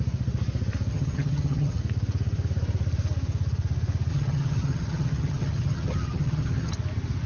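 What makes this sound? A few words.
traffic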